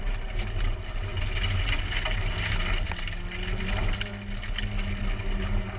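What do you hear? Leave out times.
Peugeot 106 1.6-litre rally car's four-cylinder engine heard from inside the cabin at stage pace, its pitch climbing and dropping with gear changes and braking, over loud road noise. A few sharp knocks come through along the way.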